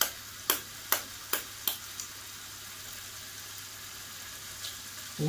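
An egg tapped with a spoon about six times in quick succession to crack its shell, over chili paste sizzling steadily in oil in a wok.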